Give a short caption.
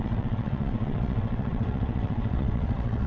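Semi-truck diesel engine running low and steady while the rig backs up.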